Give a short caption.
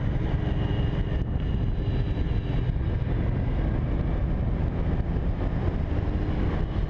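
Motorcycle engine running at road speed, its note rising and falling through the bends, with wind rushing over the microphone.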